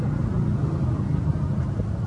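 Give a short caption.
A motor vehicle engine rumbling steadily with a low hum, slowly fading.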